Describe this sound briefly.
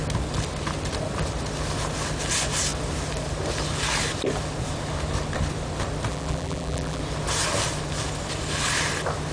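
Snow crunching and scraping in short, irregular scuffs as it is packed by hand into a snowman and a pug puppy moves about in it.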